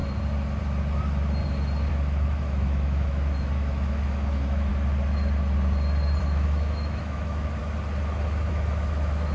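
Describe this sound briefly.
Bulldozer's diesel engine running steadily at work, with short high-pitched squeaks from the running gear coming and going.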